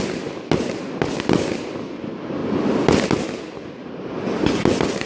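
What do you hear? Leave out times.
Fireworks display.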